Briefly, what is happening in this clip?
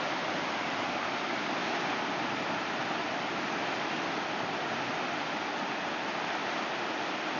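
Creek in flash flood, its fast floodwater rushing and churning in a steady, unbroken rush.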